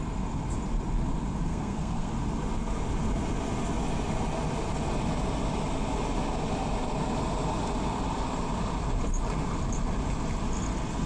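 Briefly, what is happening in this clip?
Steady road and engine noise of a car driving at speed, heard from inside the cabin: a continuous low rumble of tyres and engine.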